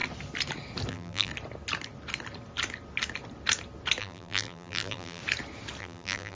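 Elderly dog lapping water from a stainless steel bowl, a steady run of short laps at about two a second. It is a dog whose swallowing had been badly weakened, now drinking on its own.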